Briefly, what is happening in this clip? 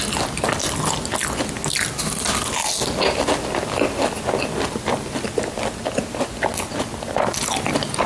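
Close-miked biting and chewing of KFC egg tarts: the crisp, flaky pastry crust crunches and crackles. There are a few loud crunching bites and many smaller crackles of chewing between them.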